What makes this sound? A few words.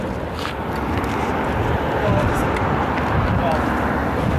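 car engine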